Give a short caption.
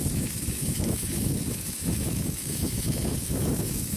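Wind rumbling on the microphone over the steady hiss of a camping gas stove burning under a pan of sausages.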